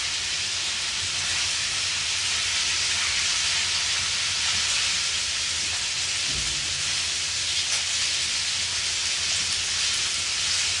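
Steady hiss with a low hum underneath: room tone and microphone noise, with no distinct event standing out.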